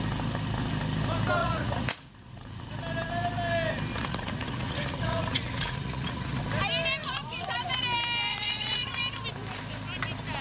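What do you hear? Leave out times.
Portable fire-pump engine running, cut through by a single loud sharp crack.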